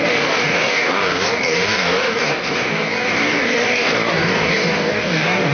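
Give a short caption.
Several vehicle engines running and revving together in a well-of-death show, their pitch rising and falling continuously as they circle the wall.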